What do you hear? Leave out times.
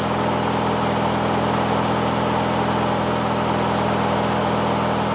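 Briggs & Stratton 19.5 hp twin-cylinder engine of a Craftsman riding mower running steadily in place, at an even speed throughout.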